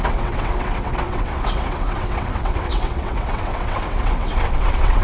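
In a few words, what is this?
dove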